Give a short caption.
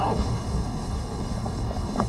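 A diamond-faced Pure Spin wedge striking a golf ball on a full-swing flop shot.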